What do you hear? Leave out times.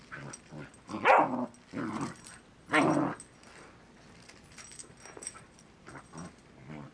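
Seven-week-old springer spaniel puppy barking and growling in play at a toy, in short separate bursts.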